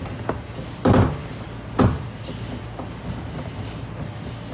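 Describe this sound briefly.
Light handling clicks as hands work a small screw into a door card on a car door, with three sharp knocks against the door panel.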